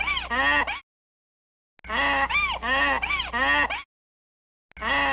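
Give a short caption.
A donkey braying.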